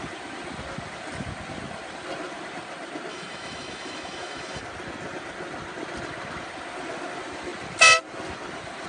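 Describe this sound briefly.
Ride-on miniature railway train running along its track with a steady rumble, sounding three short toots.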